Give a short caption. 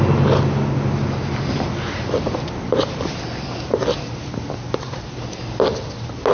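Hair-cutting shears snipping through wet hair: a handful of short, sharp snips spaced irregularly.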